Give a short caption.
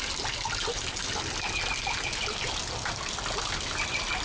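Water trickling and splashing from the rim of a stone garden fountain's basin into the pool below.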